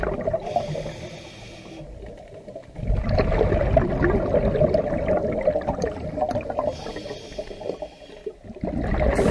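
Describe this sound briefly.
Scuba diver breathing through a regulator underwater: loud burbling exhaled bubbles that alternate with quieter inhales hissing through the demand valve, about three breaths.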